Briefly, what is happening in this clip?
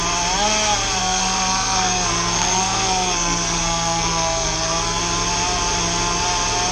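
An engine running continuously at working speed, its pitch wavering up and down as the load changes.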